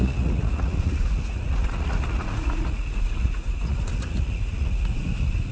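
Wind buffeting a GoPro microphone on a moving mountain bike, a dense, unsteady low rumble with a few faint clicks.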